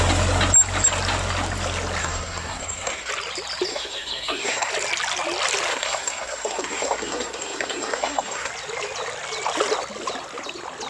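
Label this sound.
RC excavator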